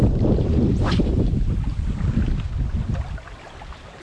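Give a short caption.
Wind rumbling on the microphone in strong gusts.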